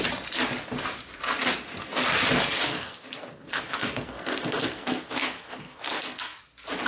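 Wood-pellet litter rustling and clicking as puppies scramble and dig in the litter box, in an irregular run of scratchy crunches that thins out near the end.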